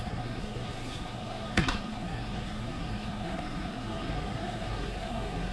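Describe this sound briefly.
Steady low machine hum made of several steady pitches.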